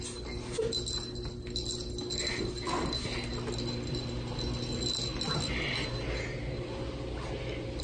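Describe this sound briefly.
A tabby kitten playing on a carpeted cat tree: faint short rustles and small sounds scattered throughout.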